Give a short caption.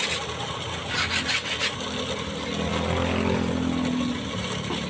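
A metal file rasping across the teeth of a hand saw, stroke after stroke, as the saw is sharpened.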